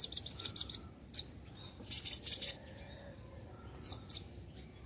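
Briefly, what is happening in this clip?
Young kolibri ninja sunbird calling.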